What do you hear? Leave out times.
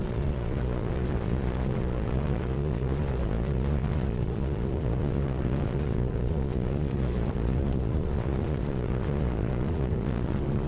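Honda Click 150 scooter's single-cylinder four-stroke engine running steadily at highway speed, with wind and road noise.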